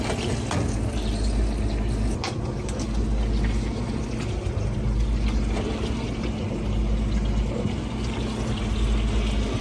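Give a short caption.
Food sizzling in a frying pan.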